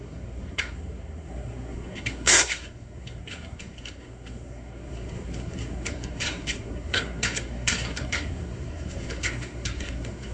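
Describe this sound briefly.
An E6013 welding rod tapped and scratched against steel, trying to strike an arc from three 12-volt batteries in series: scattered metallic clicks and scrapes.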